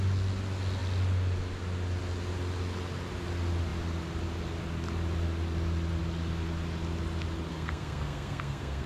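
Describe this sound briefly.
A boat engine drones steadily offshore.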